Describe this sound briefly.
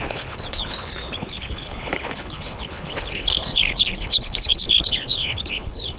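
Eurasian skylark singing: a long, fast run of high chirps and warbling notes.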